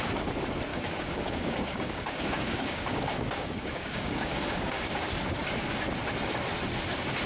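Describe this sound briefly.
Metre-gauge passenger coach running along the line, heard through an open window: steady rumble and wind with the wheels clacking over the rail joints.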